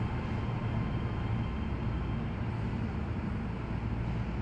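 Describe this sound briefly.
Keio 7000 series electric train running, heard from inside the car.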